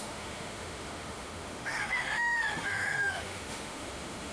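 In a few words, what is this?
rooster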